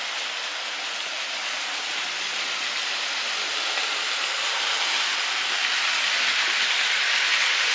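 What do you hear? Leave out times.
Hornby OO gauge model trains running on the layout's track: a steady rush of metal wheels on rail and small electric motors.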